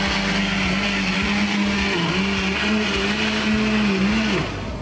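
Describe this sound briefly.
Countertop blender motor running steadily as it blends ice, water and chocolate-malt drink powder into a slush.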